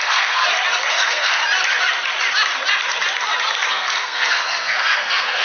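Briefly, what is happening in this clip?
A crowd laughing and chuckling, with scattered clapping: a laugh track following a joke's punchline.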